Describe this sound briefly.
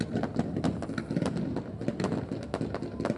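Fireworks display going off: a rapid, irregular run of bangs and crackles over a steady low rumble.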